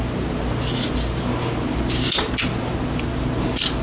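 Scissors snipping through 550 paracord ends, trimming the loose cords about a quarter inch from the weave: three short sharp snips, two close together a little past halfway and one near the end.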